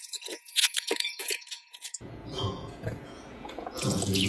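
A few light clicks and knocks, then from about two seconds in, chicken broth poured from a carton onto green beans in a pan, splashing steadily and getting louder near the end.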